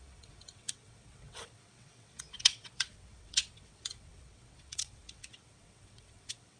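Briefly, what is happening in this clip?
Plastic Lego pieces clicking and rattling as hands handle and press on a small Lego cube.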